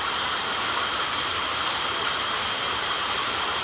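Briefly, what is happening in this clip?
Water trickling steadily over a stone fountain ledge, an even hiss.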